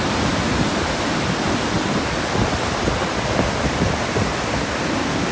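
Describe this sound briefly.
Steady rush of a rocky brook's cascading falls, white water pouring over stone ledges.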